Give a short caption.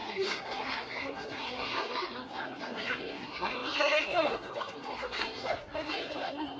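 Many children's voices chattering and calling out at once.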